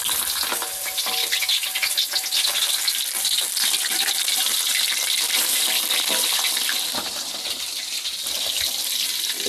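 Cue bandeng (preserved milkfish) frying in shallow hot oil in an aluminium wok: a steady sizzle full of fine crackles, louder in the middle and dying down toward the end.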